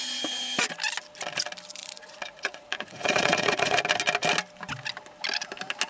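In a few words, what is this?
power drill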